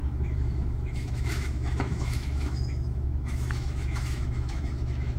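Steady low room hum with two short spells of soft scratchy rustling, one about half a second in and one near the middle.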